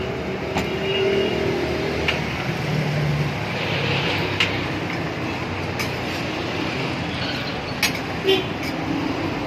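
Steady street traffic noise, with a few sharp clicks and taps about halfway through and again near the end.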